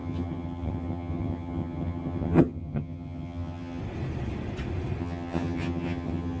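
Steady low rumble of a parked car, heard from inside its cabin, with one sharp knock about two and a half seconds in and a fainter one just after.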